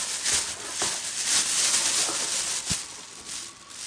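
A liquid dye bath being stirred with a plastic scoop in a plastic basin, the liquid swishing, with two sharp knocks about a half and two and a half seconds in.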